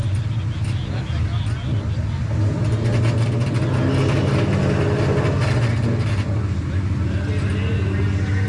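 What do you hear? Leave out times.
A drag-race Mustang's Ford Coyote 5.0 V8 idling loud and lumpy at the starting line.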